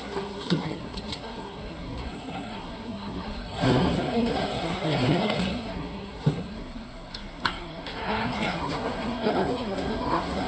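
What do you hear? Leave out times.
Crawler excavator's diesel engine running and working its hydraulics, rising in several loud surges as it digs and swings.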